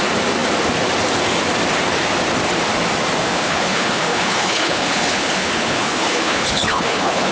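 Steady rushing hiss of strong wind and sea water around a sailboat's cockpit, sailing in 20 to 30 knots of wind, with a short falling squeak about six and a half seconds in.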